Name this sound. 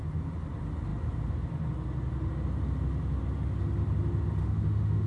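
diesel train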